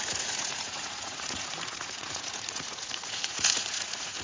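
Beaten egg with chopped onion sizzling and crackling in hot mustard oil on an iron tava, as a dense hiss of tiny pops. There is one sharper crackle about three and a half seconds in.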